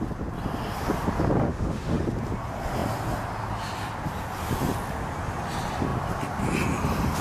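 Wind rumbling on the microphone outdoors: a steady, uneven low rush with no clear tone in it.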